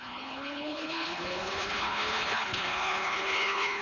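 Hill-climb race car's engine accelerating hard, its pitch rising steadily until an upshift about two and a half seconds in, then climbing again to another shift at the very end.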